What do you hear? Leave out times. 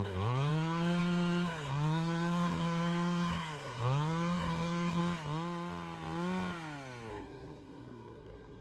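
Gas chainsaw idling.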